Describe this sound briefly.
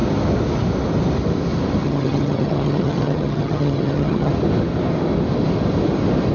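Freight train of loaded covered hopper cars rolling steadily past on the nearest track: a continuous noise of steel wheels running over the rails and joints.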